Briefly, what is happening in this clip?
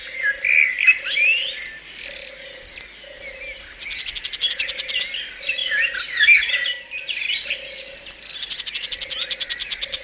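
Crickets chirping in a steady, even rhythm, with a low call repeating at a regular pace beneath them and birds singing over the top.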